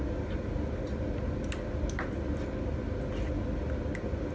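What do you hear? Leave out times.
A spatula stirring eggs into thick béchamel sauce in a pan: soft wet squishing with scattered light clicks of the spatula against the pan, over a steady low hum.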